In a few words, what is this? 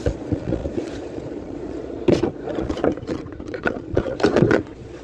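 fishing rod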